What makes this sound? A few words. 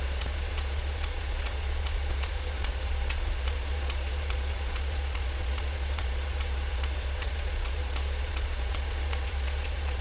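keyboard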